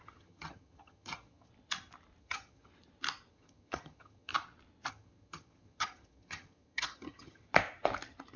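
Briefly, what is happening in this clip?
Fingers pressing, kneading and poking a glossy slime, making sticky squishing and popping clicks.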